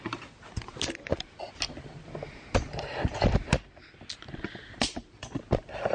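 Handling noise: a run of irregular knocks and clicks with some rustling, the loudest a few knocks about two and a half to three and a half seconds in.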